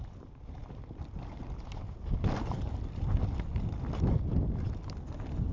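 Mountain bike riding fast down a rough dirt trail: a low rumble of wind buffeting the mic and knobbly tyres on dirt, with irregular knocks and rattles from the bike jolting over bumps. It builds as speed picks up and is loudest from about two seconds in.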